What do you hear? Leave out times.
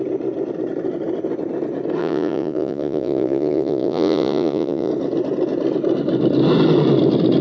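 Truck engine sound from the RC scale wrecker, revving up and down repeatedly as it drives over sand.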